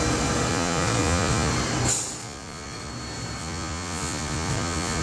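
Cordless drill running a stirring shaft through a kettle of hot wort, spinning it into a whirlpool. The sound drops away suddenly about two seconds in, then builds back up gradually.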